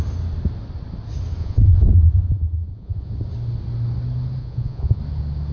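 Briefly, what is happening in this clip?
Low rumbling thumps from the cell phone being handled and shifted on its eyepiece adapter.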